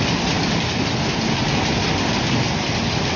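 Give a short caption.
Power looms running together in a weaving shed: a loud, steady, dense clatter that does not let up.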